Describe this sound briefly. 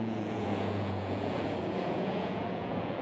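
Steady drone of a C-130 Hercules's four turboprop engines as the aircraft flies low.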